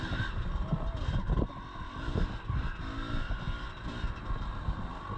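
A 1983 Yamaha IT 250's single-cylinder two-stroke engine is being ridden hard on an enduro test, revving up and down with its pitch rising and falling. Heard close up from a chest-mounted camera.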